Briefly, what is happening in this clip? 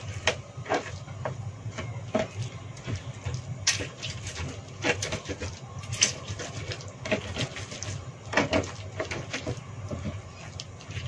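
An ulekan pestle mashing fried chillies, shallots, garlic and tomato for sambal terasi in a cobek mortar: faint, irregular knocks as the pestle is worked slowly.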